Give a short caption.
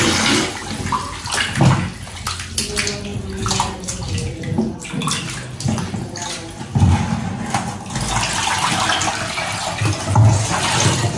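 Tap water running into a stainless steel bowl of raw chicken pieces in a steel sink as the chicken is rinsed by hand.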